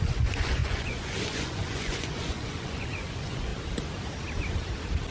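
Two sharp clicks from aluminium tent poles being handled near the start, then quiet open-field ambience with a few faint short chirps and a soft low thump near the end.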